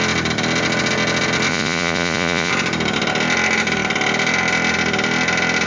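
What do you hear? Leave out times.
A tuned two-stroke engine with an expansion-chamber exhaust pipe.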